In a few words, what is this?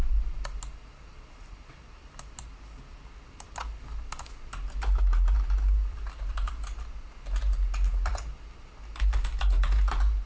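keyboard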